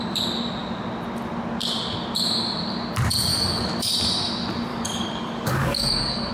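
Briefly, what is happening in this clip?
A basketball being dribbled on a hardwood gym floor.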